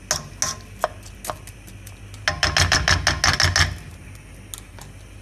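Plastic spatula stirring and knocking against a non-stick pan of rice and vegetables in water: scattered taps at first, then a quick run of strokes, about ten a second, for just over a second near the middle.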